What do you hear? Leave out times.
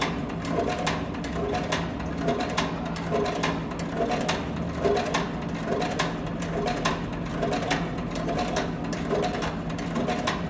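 Cowboy CB4500 heavy-duty triple-feed harness stitcher, driven by a DC servo motor through a gear reducer, sewing slowly through four layers of 12–14 oz saddle skirting leather.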